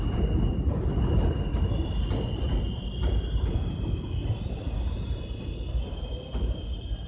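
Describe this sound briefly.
R160 subway train moving past on an elevated station track, its wheels squealing in several high, wavering tones over the rumble and clatter of the cars. The sound slowly fades as the train pulls away.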